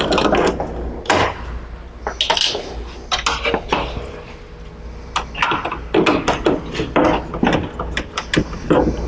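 Hand screwdriver backing Phillips head screws out of a plastic equipment panel: a string of small, irregular clicks and ticks, coming in quick runs more than halfway through.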